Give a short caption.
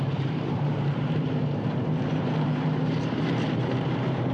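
Tanks on the move: a steady low engine drone with a broad noisy rush over it, holding at much the same level throughout.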